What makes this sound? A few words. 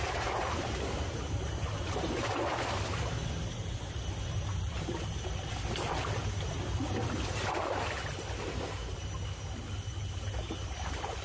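waves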